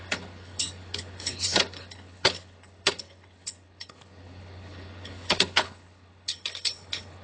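Irregular metallic clicks and knocks of tools and hands working around the serpentine belt pulleys of a CAT 966H wheel loader's engine, over a steady low hum.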